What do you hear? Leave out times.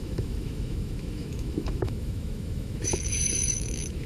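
Small Pflueger Trion spinning reel on an ice rod being cranked in short spells, its gears clicking and whirring quickly with a faint high ring. Under it is a steady low rumble.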